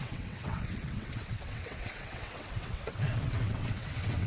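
Small open boat under way on a lake with its outboard motor running, mostly covered by low wind buffeting on the microphone, which grows louder about two and a half seconds in.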